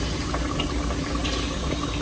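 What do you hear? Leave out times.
Breaded pork chops frying in a pot of hot oil: a steady bubbling sizzle with scattered small crackles.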